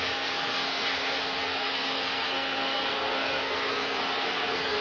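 Steady whooshing machinery noise with a constant hum underneath, from concrete batch plant equipment running.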